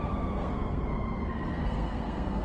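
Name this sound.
siren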